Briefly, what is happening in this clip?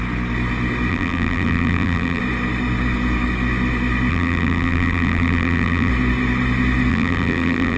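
Paramotor engine and propeller running loud and close, heard from on board.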